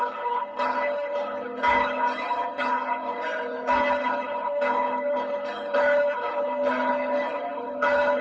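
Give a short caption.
A set of four hand-rung church bells ringing continuously. The largest is an A3 (La3) bell cast by De Poli in 1921.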